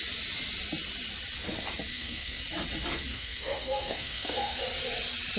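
Beef burger patties sizzling on an electric contact grill: a steady high hiss of frying fat.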